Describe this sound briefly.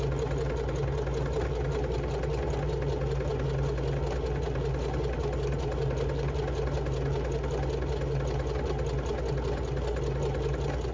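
Singer Heavy Duty sewing machine running steadily, stitching through climbing rope.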